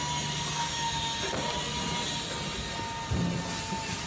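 Pit garage background noise: a steady mechanical drone with a thin, constant high whine. One sharp click comes about one and a half seconds in.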